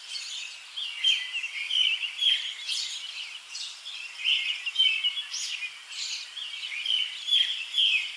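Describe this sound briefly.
Songbirds chirping and singing outdoors: a continuous run of short, overlapping high calls and trills.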